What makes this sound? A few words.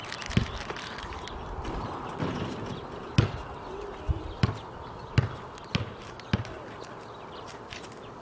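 basketball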